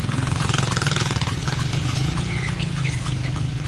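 Horse-drawn calesa rolling along a wet street, heard from on board: a steady low rumble with a fast rattle, with motorcycle tricycle engines passing close alongside.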